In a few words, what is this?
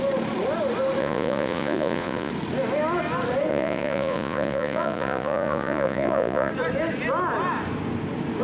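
kart engine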